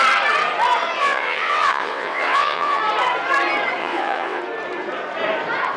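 Wrestling crowd's voices, with many people chattering and calling out at once and no single voice standing out.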